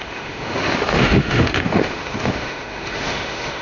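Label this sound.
elephant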